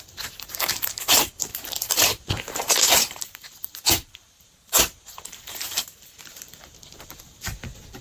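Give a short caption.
Glossy slime being kneaded and squished by hand, giving sticky clicks, pops and crackles in uneven bursts.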